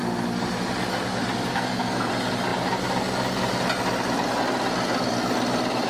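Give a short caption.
Ammann SV 12 tandem roller's small diesel engine running steadily as the roller drives.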